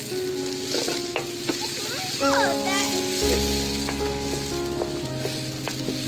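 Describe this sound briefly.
Diced tomatoes and green peppers sizzling in a pan over a wood fire, stirred with a wooden spoon that scrapes and knocks against the pan repeatedly.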